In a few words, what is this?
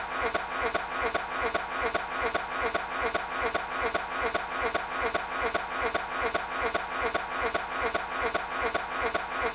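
car starter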